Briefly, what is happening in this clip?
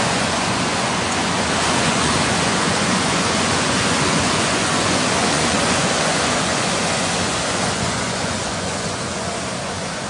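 Ocean surf breaking and washing up a sandy beach.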